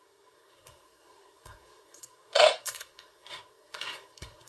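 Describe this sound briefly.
Clicks and knocks of knobs and switches being worked on a Super Star T747 microphone test box.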